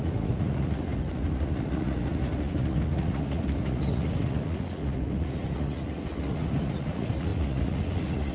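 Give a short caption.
Freight cars of a CSX train rolling past close by with a steady rumble.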